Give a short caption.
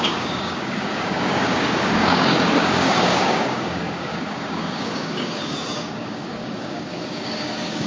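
Road traffic passing close by: cars, vans and trucks go by one after another.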